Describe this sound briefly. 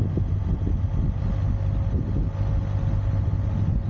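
Steady engine drone with a strong, even low hum.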